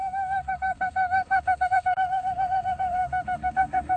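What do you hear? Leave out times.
A puppy whining in a fast, even run of short high cries on a steady pitch.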